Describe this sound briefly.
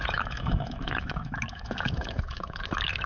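Underwater water noise picked up by a camera in its housing: a continuous wash dense with small clicks and crackles.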